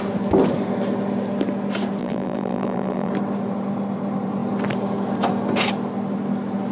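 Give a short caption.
Steady low hum of a refrigerator with its door open, with scattered knocks and clinks of jars and bottles handled on its wire shelves.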